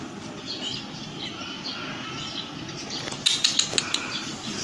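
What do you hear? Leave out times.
Sharp clicks and taps.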